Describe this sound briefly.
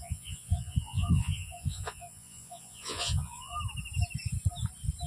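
Birds chirping.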